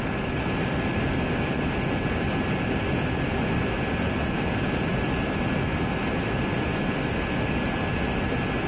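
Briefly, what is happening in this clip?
Electric motor and propellers of a small remote-controlled aircraft running steadily in flight, picked up by its on-board camera: a constant high whine over a dense rush of wind and propeller noise.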